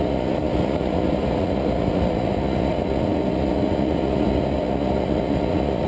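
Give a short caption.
Engine of a weight-shift microlight trike running steadily in cruise flight, a constant drone that holds the same pitch throughout.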